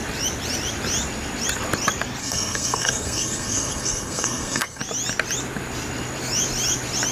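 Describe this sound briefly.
Birds chirping faintly in quick, short, high, falling chirps.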